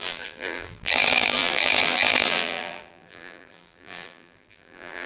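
Airsoft rifle firing rapid bursts of shots: a fast string of sharp clicks about half a second in, lasting about a second and a half.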